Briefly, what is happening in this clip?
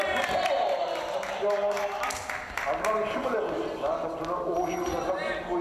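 Basketball dribbled on a hardwood gym floor, its bounces ringing in the hall, with players' and onlookers' voices shouting throughout.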